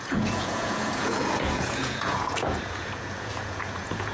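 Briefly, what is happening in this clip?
Wooden spoon stirring a pot of thick fish head curry: irregular knocks and scrapes of the spoon against the pot, over a low steady hum.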